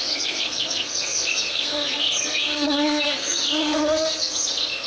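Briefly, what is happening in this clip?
A chorus of songbirds at a birch-wood edge, many quick trills and chirps repeating without a break.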